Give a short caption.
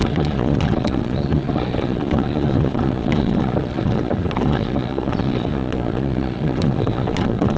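Wind buffeting an action camera's microphone while moving at about 17–19 km/h, a steady rough rumble, with irregular sharp clicks and knocks of rattling gear over rough ground.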